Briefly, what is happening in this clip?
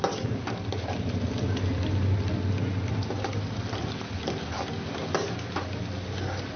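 Chopped onions sizzling in hot oil in a nonstick frying pan while a metal spatula stirs and scrapes them, with frequent short clicks of the spatula against the pan. A low steady hum runs underneath. The onions are nicely fried by this stage.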